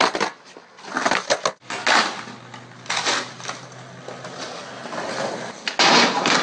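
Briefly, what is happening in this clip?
Skateboard being ridden and used for tricks: repeated sharp clacks of the board popping and landing, with wheels rolling on pavement between them.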